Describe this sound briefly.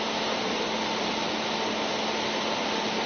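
Passenger coaches of a departing Indian Railways express rolling slowly past: a steady rumble and hiss of steel wheels on the rails, with a steady low hum running through it.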